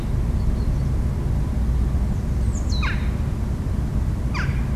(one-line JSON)
{"title": "Norra Vånga - Norra Vånga village", "date": "2016-03-03 15:20:00", "description": "Field recording of the village Norra Vånga on a sunny spring day. Recorded with Zoom H5 using custom made binuaral microphones. Sounds best with headphones.", "latitude": "58.28", "longitude": "13.27", "altitude": "111", "timezone": "Europe/Stockholm"}